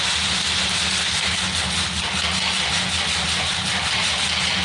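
Large plastic sheet of window tint film crinkling as it is lifted and handled, the crackles coming in quick irregular bunches over a steady hiss and a low hum.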